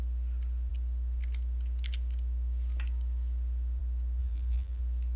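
A few faint computer keystrokes and mouse clicks, the sharpest about three seconds in, over a steady low electrical hum.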